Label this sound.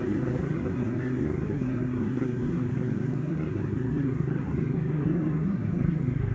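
lawn mower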